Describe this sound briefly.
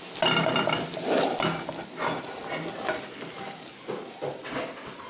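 A frying pan clinking against a plate and the stove grate as a fried potato cake slides out of it.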